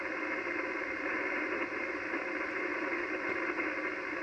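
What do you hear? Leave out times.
Steady static hiss from an Icom HF transceiver's speaker on the 80-metre ham band, thin and telephone-like, cut off below and above the voice range by the receiver's sideband filter.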